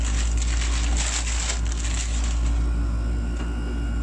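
Clear plastic accessory bag being handled, crinkling and rustling, busiest in the first two and a half seconds and then thinning out.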